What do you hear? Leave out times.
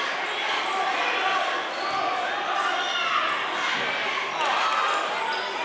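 Live gym sound of a basketball game.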